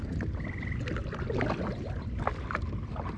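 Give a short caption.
Kayak paddling: a double-bladed paddle dipping and splashing in still pond water stroke after stroke, with drips and small knocks of the paddle, over a steady low rumble.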